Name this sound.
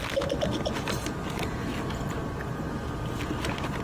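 plastic bag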